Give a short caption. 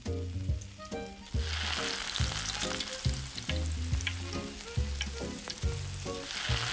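Battered chicken pieces deep-frying in hot oil in a miniature steel pot, sizzling and crackling.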